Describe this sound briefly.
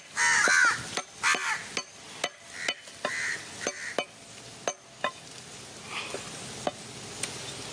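A cleaver chopping raw chicken on a wooden stump block, giving sharp, irregular knocks, while crows caw again and again in short bursts.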